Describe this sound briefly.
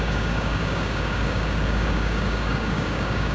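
Heavy diesel engine idling steadily, a low rumble with a thin, steady whine above it.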